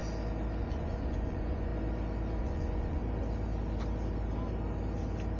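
Car ferry's engine running with a steady low drone and deep rumble.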